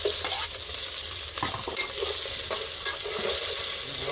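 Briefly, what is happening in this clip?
Diced potatoes sizzling in hot oil in an aluminium pot.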